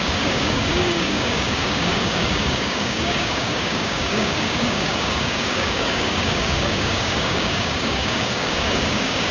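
Waterfall's steady rush of falling water plunging into its pool: a continuous, even hiss-like roar with no change in level.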